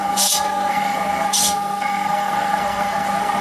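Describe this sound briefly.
Stepper motors of a home-built ping pong ball plotter giving a steady whine of several high tones while the ball turns under the felt pen.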